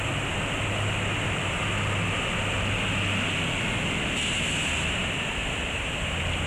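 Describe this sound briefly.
River in heavy flood rushing and churning through a bridge arch: a loud, steady rush of turbulent water.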